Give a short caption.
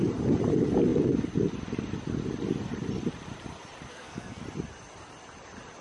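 Wind rumbling on a handheld camera's microphone.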